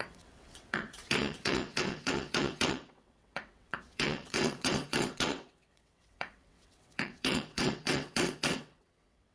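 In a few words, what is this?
hammer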